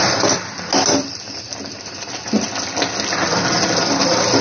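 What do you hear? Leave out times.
A metal spatula scrapes and clinks against a steel kadai while stirring an onion-garlic paste frying in oil.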